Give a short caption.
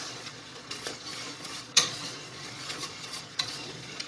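A metal balloon whisk stirring a simmering chicken-and-onion filling in a stainless steel saucepan, with a faint sizzle under it. After a quiet start it becomes fast, steady scraping and clinking of wire on the pan.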